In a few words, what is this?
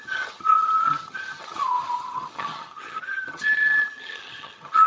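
whistling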